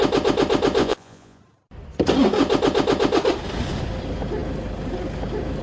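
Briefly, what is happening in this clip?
A car engine cranked by its electric starter motor.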